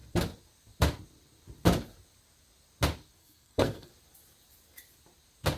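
Seven short knocks and thuds at uneven intervals, with two close together near the end.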